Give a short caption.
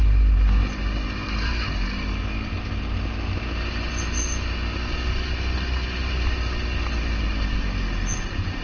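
Trials motorcycle engine running at low revs on a gravel descent.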